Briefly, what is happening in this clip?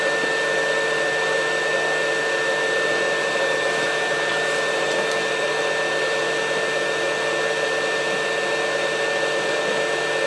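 A small electric fan running steadily, an even whir with a constant low hum and a high whine through it.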